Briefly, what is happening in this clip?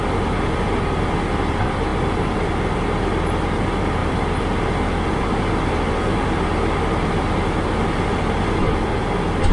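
Diesel multiple unit standing at a station with its engine idling in a steady low hum.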